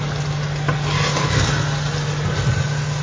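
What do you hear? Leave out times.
Wooden spoon stirring a thick meat and tomato sauce in a frying pan, the sauce sizzling softly on the heat, with a few light taps of the spoon.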